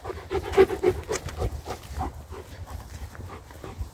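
Shepherd dog panting in quick, short breaths, loudest in the first couple of seconds.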